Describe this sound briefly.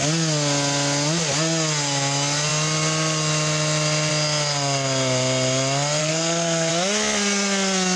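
Makita EA7300P chainsaw fitted with Stihl RS chain running at full throttle, cutting through a beech log.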